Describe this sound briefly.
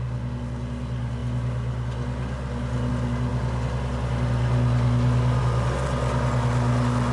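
Kubota L2501 tractor's three-cylinder diesel engine running steadily under load while driving a rear finishing mower.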